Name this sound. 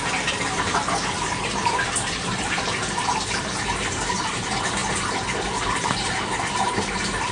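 dripping water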